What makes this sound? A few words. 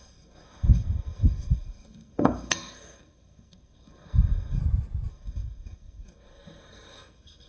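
tapping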